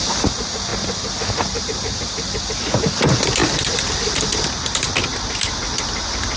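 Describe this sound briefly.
Steady high-pitched drone of a summer insect chorus, its level shifting a few times. Scattered sharp clicks and knocks sound over it.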